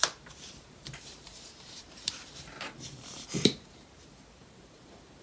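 Sheet of paper rustling and being handled on a cutting mat, with a few small clicks and one sharper knock about three seconds in, then near quiet.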